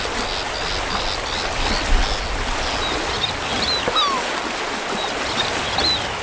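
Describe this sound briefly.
Water rushing and lapping as a steady hiss.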